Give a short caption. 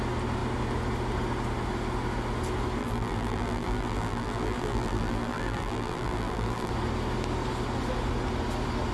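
Class 170 Turbostar diesel multiple unit standing at the platform with its underfloor diesel engines idling: a steady low hum.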